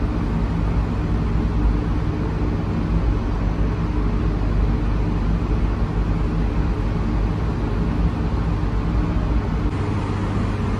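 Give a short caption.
Steady mechanical drone of a bakery oven and its machinery.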